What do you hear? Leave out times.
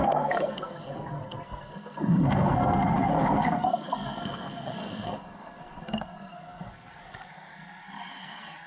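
Scuba diver breathing through a regulator underwater.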